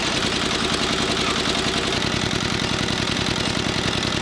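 Yanmar NS50 single-cylinder diesel engine running steadily with a fast, even chugging, belt-driving a bakery dough roller while dough is fed through its steel rollers.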